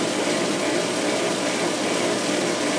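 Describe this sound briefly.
Laser engraver running a raster etch: a steady mechanical whir and hum from the machine with several faint steady tones, unchanging throughout.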